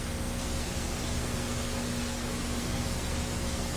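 Steady hiss with a low hum underneath: the background noise of a VHS tape playback.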